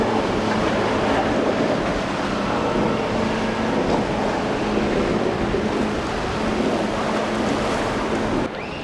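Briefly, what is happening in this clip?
Single Yamaha 200 hp outboard running at speed on a Robalo center console as it crosses choppy water, over the rush of spray, waves and wind.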